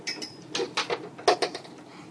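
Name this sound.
medical monitor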